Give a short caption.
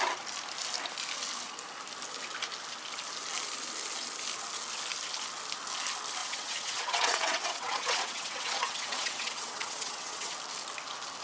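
Stream of water splashing onto a truck's steel wheel and tyre, rinsing off degreaser.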